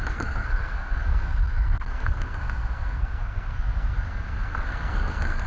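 Wind buffeting the microphone, an uneven low rumble, over a steady outdoor background hiss.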